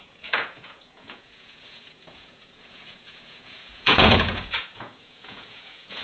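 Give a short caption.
Scattered kitchen handling sounds: short knocks and the rustle of grocery bags.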